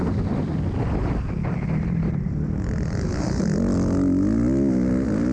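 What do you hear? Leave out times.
Single-cylinder four-stroke 450 motocross bike, a Kawasaki, ridden hard. Its engine revs rise and fall repeatedly as the bike slows for a corner and accelerates out again through the gears.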